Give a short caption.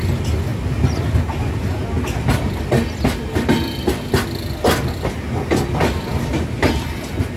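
Express train coaches rolling along a station platform, heard from the open doorway: a steady low rumble with irregular sharp clicks and knocks from the wheels on the track.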